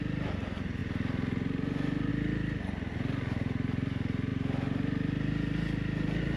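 Honda CRF 300 Rally's single-cylinder four-stroke engine running at low, fairly steady revs, with a brief dip about three seconds in.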